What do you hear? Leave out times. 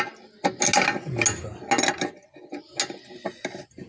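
Metal wrench clicking and scraping on the brass headgear of a wash-basin tap as it is turned.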